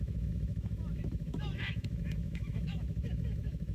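Snowmobile engines running at idle, a steady low rumble. A few short high-pitched calls come around a second and two seconds in.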